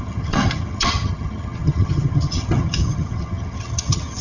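Sharp little clicks and taps of thin plastic panel-light parts being handled and pulled apart: the light plate and reflector of an LED ceiling panel light. Two clear clicks come about half a second apart near the start, then softer ticks near the end, with faint handling rustle between.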